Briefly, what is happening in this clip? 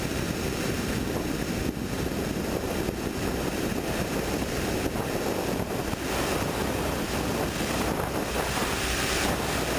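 Align T-Rex 600ESP electric RC helicopter's motor and rotor blades running close to the camera.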